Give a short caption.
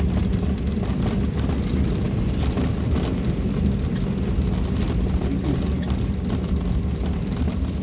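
Vehicle engine running steadily with tyre and road noise as it drives along a brick-paved driveway, heard from inside the cabin.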